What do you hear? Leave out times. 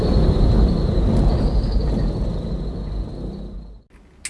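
A vehicle engine running on the street.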